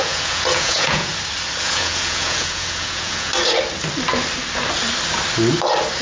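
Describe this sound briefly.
Kale and pork stir-frying in a wok.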